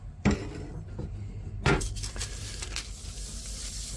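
Small items being moved and set down on a workbench: a light knock about half a second in and a sharper, louder knock just before two seconds, then a soft rustle of paper sliding as the glued wall frame is pushed back across the waxed paper.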